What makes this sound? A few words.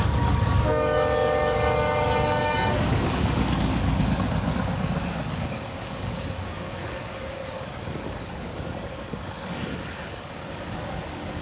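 freight train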